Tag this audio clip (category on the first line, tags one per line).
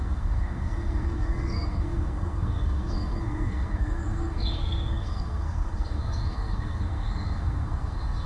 Soundscapes > Nature
alice-holt-forest
natural-soundscape
nature
phenological-recording